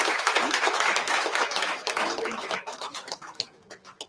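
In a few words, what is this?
applause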